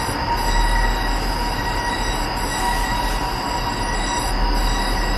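Aerial cable car running, heard from inside the gondola: a steady rumble with several high, steady whining tones over it.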